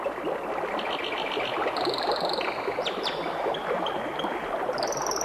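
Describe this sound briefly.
Running water of a brook, a steady trickling and gurgling, with short high chirps and whistles scattered over it.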